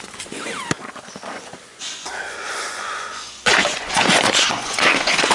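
Footsteps crunching through deep fresh snow, getting loud and dense from about three and a half seconds in, after a few quieter scuffs and a sharp click.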